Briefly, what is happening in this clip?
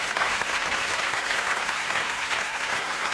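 Studio audience applauding a stand-up comedian's punchline.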